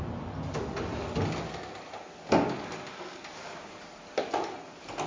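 A house door being opened as someone comes in: a string of clicks and knocks from the latch and door, the loudest about two and a half seconds in and a cluster near the end.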